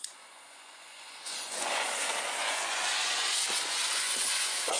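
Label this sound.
firecracker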